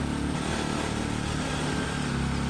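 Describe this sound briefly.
Motorcycle engine running steadily while being ridden.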